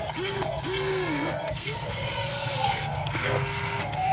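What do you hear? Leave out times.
Electric motors and gearboxes of a radio-controlled Kobelco SK200 model excavator whirring as the arm and boom are worked. The whirs come in a string of short strokes, each rising and falling in pitch.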